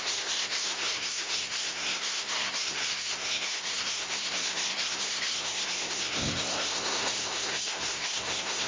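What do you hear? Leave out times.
A hand sanding block is rubbed back and forth in quick, even strokes over FeatherFill G2 polyester primer on a car body panel: a steady scraping.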